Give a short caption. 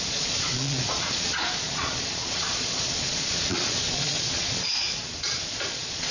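Slices of beef sizzling in a frying pan with a steady hiss, with frequent short clicks and scrapes of chopsticks stirring against the pan.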